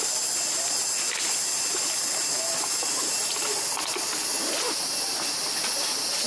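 Steady high-pitched insect chorus, with a few faint short clicks scattered through it. The sound drops out to silence for a moment near the end.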